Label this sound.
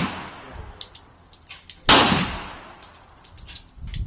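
pistol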